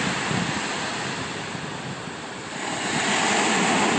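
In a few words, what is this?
ocean waves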